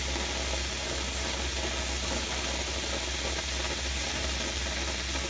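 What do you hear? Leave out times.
Dry ice blasting nozzle hissing steadily as it blasts paper and glue off brick, over a steady low engine rumble.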